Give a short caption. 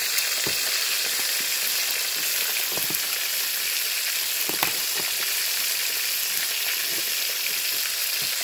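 Fish frying in oil in a pan on a portable gas camping stove, sizzling steadily with scattered crackles and pops.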